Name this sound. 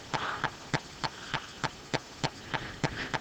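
ticking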